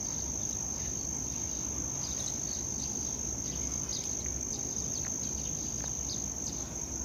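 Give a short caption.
A cricket's faint, steady, high-pitched trill, one unbroken tone, with a few faint clicks.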